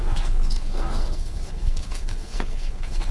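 A stack of Topps baseball cards handled and flipped through by hand: soft sliding and rubbing of card stock with a few light ticks.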